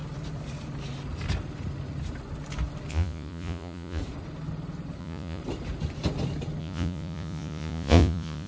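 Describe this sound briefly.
Boat engine running steadily while trolling, a low even hum, with a few short knocks and thumps from handling in the boat.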